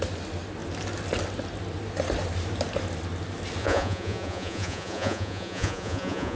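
Spoon stirring chicken pieces and vegetables through thick, wet batter in a plastic bowl: soft squelching with a few light clicks, over a low steady hum.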